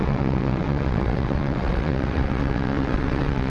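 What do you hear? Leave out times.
Yamaha FZ1 inline-four motorcycle engine running at a steady cruise on the move, under heavy wind rush on the microphone.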